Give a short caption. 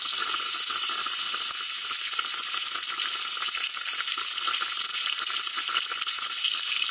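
Metal lathe cutting a long metal bar, played back sped up about tenfold, so the machining noise becomes a steady high hiss.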